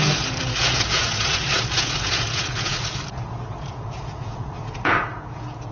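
Kitchen food-preparation handling sounds: rustling for about three seconds, then one short, sharp scrape about four and a half seconds in, over a low steady hum.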